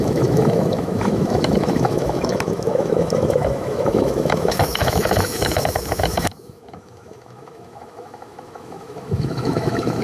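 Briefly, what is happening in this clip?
Scuba diver breathing through a regulator underwater.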